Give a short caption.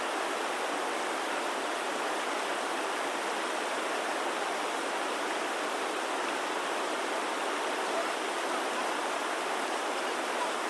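River whitewater rushing steadily through a standing wave.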